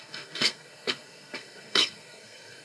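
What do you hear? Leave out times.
Scattered sharp clicks and light knocks of camp gear being handled and set down on a cooler lid, a plate and a wire beer-can-chicken stand.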